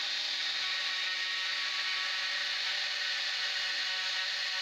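Spindle motor of a home-built GRBL CNC router running steadily while its end mill cuts a circular pocket into a wooden block: a constant whine with the noise of the cut, unchanging throughout.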